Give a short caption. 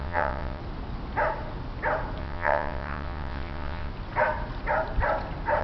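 A dog barking over and over in short runs of three or four barks, about a dozen in all, over a low, steady rumble.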